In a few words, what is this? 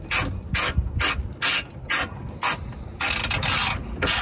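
ratchet wrench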